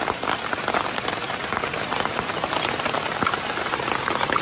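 Steady rain falling on a nylon tent fly overhead, many separate drops ticking on the fabric.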